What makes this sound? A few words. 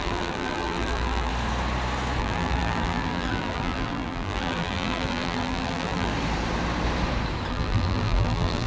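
truck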